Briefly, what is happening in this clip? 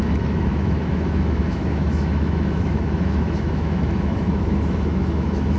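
Steady cabin noise inside a Boeing 737-800 airliner: the even drone of its CFM56 engines over a low rumble, unchanging throughout, with a few faint ticks.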